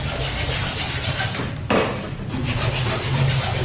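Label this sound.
background noise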